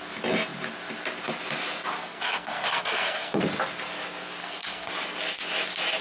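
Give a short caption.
Irregular handling noises of a model airplane's foam wing: soft rubbing and light knocks as masking tape is pressed onto the glued joint of the wing halves.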